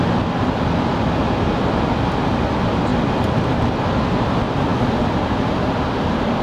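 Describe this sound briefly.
Steady road and engine noise heard inside a car's cabin while driving through a road tunnel in traffic, with a low hum that comes and goes.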